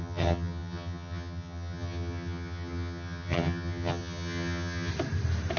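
Screwdriver clicking and scraping against the plastic housing of a JBL portable speaker as screws are backed out, a few sharp clicks scattered through. Under it runs a steady low engine rumble.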